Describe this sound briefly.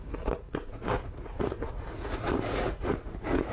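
Crushed ice being bitten and chewed close to the microphone: a dense, uneven run of sharp crunches and crackles. A metal spoon digs into crushed ice in a plastic tub at times.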